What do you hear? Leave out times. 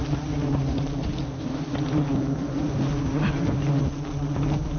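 Dense buzzing of a swarm of giant honeybees (Apis dorsata) flying around the microphone close to their open comb, a steady loud hum with occasional faint clicks.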